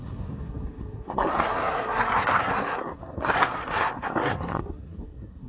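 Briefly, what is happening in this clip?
Strong wind buffeting a phone's microphone.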